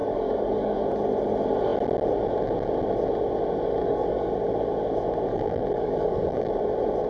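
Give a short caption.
Steady road and engine drone heard inside a moving car's cabin, with a constant low hum running under the tyre noise.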